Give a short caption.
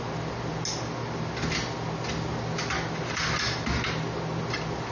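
Irregular clicks and knocks of a plastic fluorescent lamp holder and its wires being handled and pressed into a sheet-metal fixture channel, over a steady low hum.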